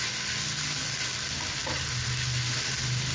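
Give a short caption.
Sliced okra and onion sizzling in oil in a nonstick frying pan on high heat, stirred and tossed with a spatula, with a couple of light spatula clicks against the pan.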